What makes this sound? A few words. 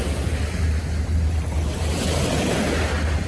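lake waves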